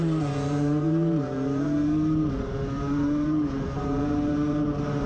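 Aprilia 50 cc moped's two-stroke single-cylinder engine running steadily as the bike rides along, its pitch dipping slightly a few times as the throttle eases.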